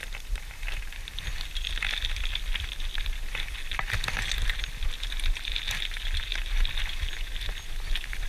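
GT Outpost Trail mountain bike's tyres rolling over a gravel forest track: a steady crackling crunch of small stones with many short clicks and one louder click about three and a half seconds in, over a low rumble.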